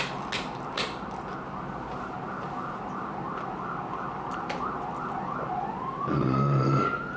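Distant ambulance siren going in a fast, rapid yelp, then changing about six seconds in to a slow wail that rises and then slowly falls. Three sharp hand claps sound in the first second, and a brief louder low blast comes near the change.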